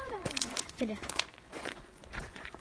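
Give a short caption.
Footsteps on a gravel path, a run of short crunching steps throughout.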